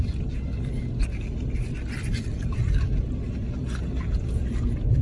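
Small scrapes and clicks of a seashell being handled in a rubber-gloved hand, over a steady low rumble.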